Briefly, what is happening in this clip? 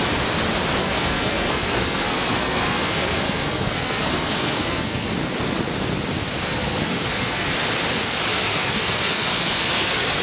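Muddy flash-flood water rushing steadily down a rocky desert wadi and pouring over a rock-ledge waterfall.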